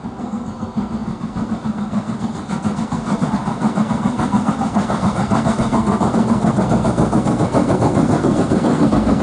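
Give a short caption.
A steam-hauled goods train of four-wheeled vans and wagons running past, wheels clattering over the rail joints in a dense rapid rattle.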